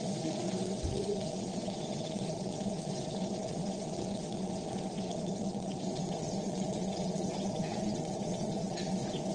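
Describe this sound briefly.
Steady sizzling hiss from chicken cooking in a large pot on the stove, over a steady low hum.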